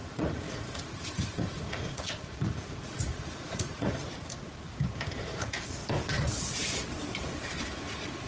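About a dozen soft, irregular taps and clicks of cardstock and patterned paper being handled and pressed down onto a card front on a tabletop. The sound is quiet throughout.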